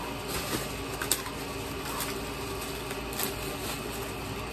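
Plastic bubble-wrap packaging and a cardboard box being handled, rustling and crinkling, with sharp crackles about a second in and again past three seconds.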